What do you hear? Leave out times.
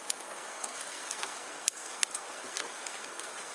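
Campfire burning with a steady hiss and irregular sharp crackles and pops.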